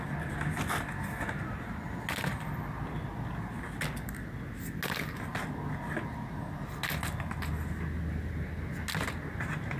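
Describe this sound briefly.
Large citrus fruits dropped one by one into a plastic crate, each landing as a short sharp knock against the crate and the other fruit.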